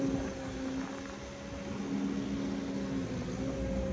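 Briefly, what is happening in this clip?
Cat excavator's diesel engine running under load as its hydraulics raise the boom, heard from the operator's cab. The steady engine drone shifts in pitch and strength a few times as the load changes.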